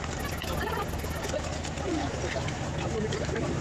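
Busy railway platform ambience: many passengers' voices mixed with short chirping calls, over a steady low hum.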